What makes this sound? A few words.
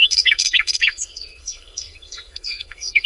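songbird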